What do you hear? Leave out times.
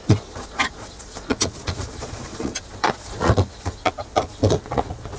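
Scattered clicks, clinks and knocks of small metal parts and tools as a rusty old geared hand crank drill is handled and taken apart.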